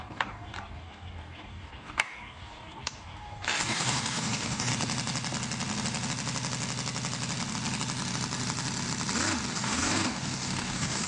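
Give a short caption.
Scale-model Ford 300 inline-six gasoline engine, its ignition timing and carburation still being adjusted: a few clicks and knocks.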